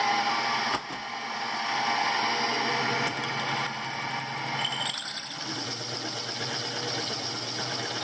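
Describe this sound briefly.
A 1.5-inch hole saw in a milling machine spindle, run slowly in low gear, cutting through quarter-inch steel plate: a continuous grinding, scraping cut over the steady hum of the mill's motor.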